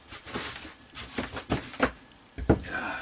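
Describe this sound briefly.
A large sheet of OSB being handled and shifted about: a string of knocks and short scrapes.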